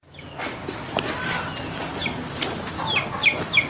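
Outdoor background with a bird calling: a few short chirps that each fall in pitch, three in quick succession in the second half. There is a single light knock about a second in.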